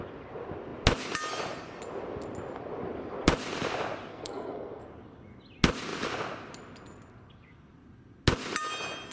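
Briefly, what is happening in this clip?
Colt Gold Cup Trophy 1911 .45 ACP pistol fired at steel targets.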